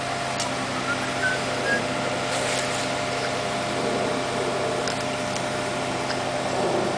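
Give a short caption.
Diesel engine of a long-reach demolition excavator running at a steady hum, with occasional short knocks and cracks from the demolition work.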